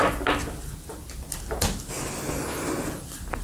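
Tarot cards being handled on a table: a few soft taps as cards are laid down, then a sharp click about three and a half seconds in followed by a brief rubbing slide of card on card.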